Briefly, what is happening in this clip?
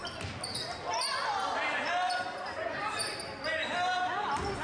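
Basketball being dribbled on a gym's hardwood floor, amid players and spectators shouting in a large, echoing hall.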